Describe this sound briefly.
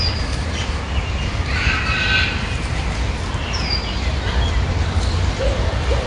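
Small songbirds chirping.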